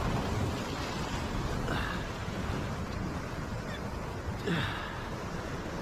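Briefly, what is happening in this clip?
Heavy surf surging and breaking against a rock ledge: a steady rush of foaming seawater.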